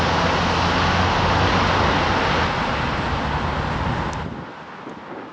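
Airbus A380's four jet engines on landing approach, passing low and close: a loud, steady rushing noise with a low hum underneath, easing off about three seconds in. About four and a half seconds in it drops away abruptly, leaving fainter wind noise.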